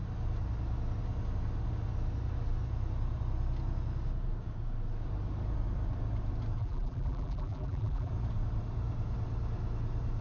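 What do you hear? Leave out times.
Semi-truck diesel engine running steadily at low speed, heard from inside the cab as the truck creeps across a yard, a constant deep hum with no change in pitch.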